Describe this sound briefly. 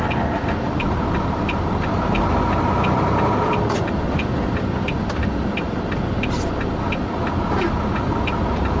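A truck running, heard from inside the cab.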